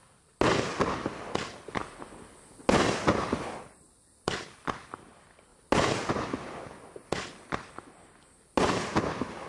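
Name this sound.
fireworks cake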